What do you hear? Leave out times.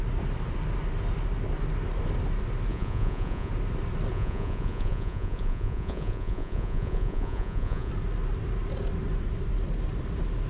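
Riding a motorcycle in city traffic: a steady low rumble of wind on the microphone, engine and road noise, with the surrounding traffic passing.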